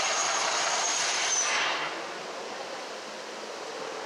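The Mirage volcano's eruption effect: a loud, even roar with a faint high whistle in it, which drops off sharply about two seconds in as the flames die down. A lower, even rumble remains.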